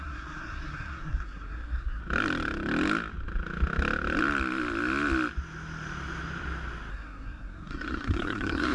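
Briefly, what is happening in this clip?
Suzuki motocross bike engine revving up and down over and over as the rider works the throttle through ruts and jumps, dropping away briefly several times when he shuts off. Heavy wind rumble on the camera microphone runs underneath.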